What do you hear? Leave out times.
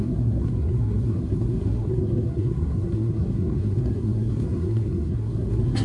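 Steady low rumble inside the cabin of a Boeing 777-300ER during climb-out after takeoff: its GE90 turbofan engines and the airflow over the fuselage.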